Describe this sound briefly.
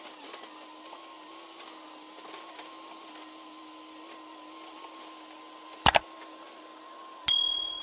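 JCB tracked excavator running, with a steady engine and hydraulic hum and small scraping clicks as its bucket cuts into the earth slope.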